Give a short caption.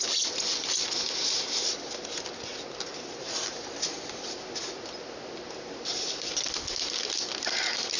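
Styrofoam packing inserts rubbing and squeaking as they are pulled off a boxed toy, with plastic wrapping rustling. The sound comes in several stretches of scraping with quieter pauses between.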